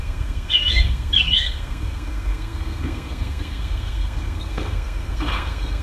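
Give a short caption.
A small songbird singing phrases of quick, downward-sliding chirps, several phrases with pauses between them, over a low steady background rumble.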